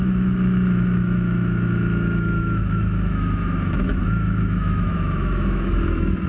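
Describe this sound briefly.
Motorcycle engine running steadily under way.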